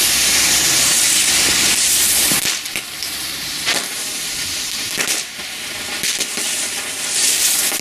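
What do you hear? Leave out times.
Nico Knatterblitze crackling ground firework burning.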